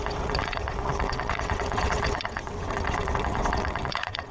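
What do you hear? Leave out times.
City traffic heard from a moving bicycle.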